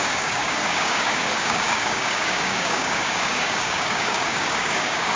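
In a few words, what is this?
ambient noise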